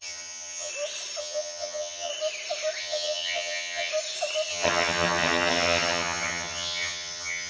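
Birds calling: one repeats a short low note about four times a second while others chirp higher over a steady high hiss, and later a bird repeats a higher note two or three times a second. About four and a half seconds in, a loud rush of noise lasts about two seconds.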